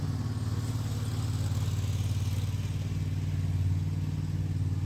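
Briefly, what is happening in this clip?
Toro TimeCutter zero-turn riding mower and its two towed 22-inch push mowers running under mowing load, a steady engine drone.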